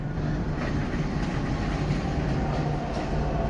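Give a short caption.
Dubai Metro train pulling into the station: a steady electric hum and rumble that grows a little louder as it nears, with a few faint clicks.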